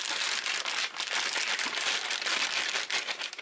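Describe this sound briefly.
A plastic vacuum-sealer bag crinkling and crackling continuously as hands fold its open end back, turning it inside out.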